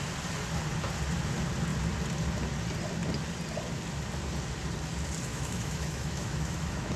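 Heavy rain heard from inside a moving car: a steady hiss of rain on the car over the low rumble of the engine and tyres on the wet street. There is a single sharp click near the end.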